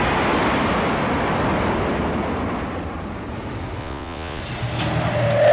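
A steady rushing roar that eases off slightly, then a car engine swells near the end as it approaches, rising in pitch.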